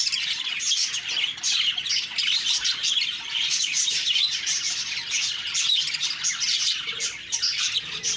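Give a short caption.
A small flock of budgerigars chirping and warbling without pause, many quick notes overlapping.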